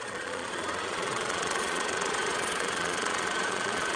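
Film projector running: a rapid, even mechanical clatter with a faint steady whine, building up over the first second.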